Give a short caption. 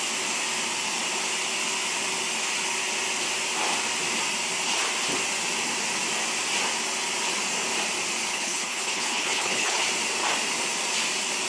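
Pet grooming dryer blowing air steadily through its hose.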